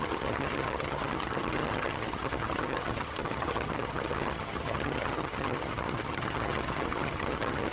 Rain Loop 2
Loopable rain
Olympus LS-12, internal capsules
field-recording, loop, loopable, nature, rain, rainfall, shower, sprinkle, weather